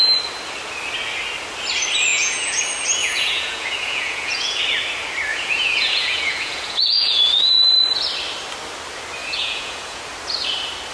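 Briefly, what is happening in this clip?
Several birds calling and singing: busy chirping.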